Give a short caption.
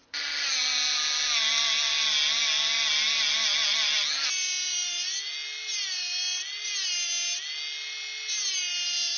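High-speed rotary tool with a cut-off disc cutting into the corroded grip of a Walther P38 pistol.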